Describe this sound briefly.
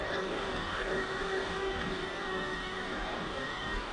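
An off-road 4x4 driving over rough dirt tracks, heard from inside the cabin: its engine runs with a loud, constant rumble, mixed with a dense clatter from the vehicle bouncing over the ground.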